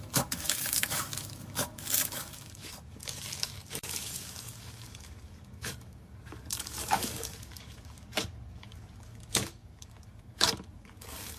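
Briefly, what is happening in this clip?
Slime being squeezed and kneaded by hand.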